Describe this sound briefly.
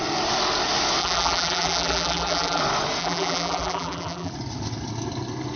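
Several dirt modified race car engines running on a dirt oval.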